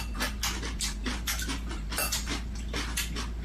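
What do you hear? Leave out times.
Two people eating at a table: chewing and small mouth clicks, with light taps of chopsticks on food and bowls.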